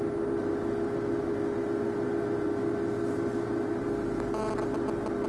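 Steady electrical hum of room tone. About four and a half seconds in, a quick run of faint clicks, thinning out to a few scattered ticks.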